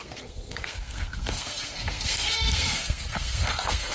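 A goat bleats once, a short wavering call about halfway through, over a low rumble.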